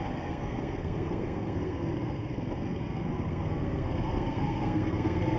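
Motorcycle engine running under way at low speed, with a dense low rumble of road and wind noise; the engine note picks up again near the end.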